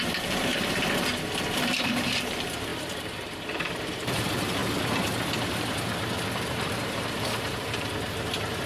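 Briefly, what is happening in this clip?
SAME Laser 110 tractor's engine running steadily as it drives a rear-mounted forestry winch, with frequent cracking and crunching as the logs are dragged through soil and brush on the winch cable.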